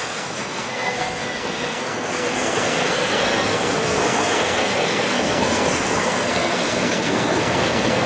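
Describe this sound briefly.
Intermodal freight cars rolling past on steel wheels, a loud steady rumble with wheels squealing in high, steady tones at several pitches.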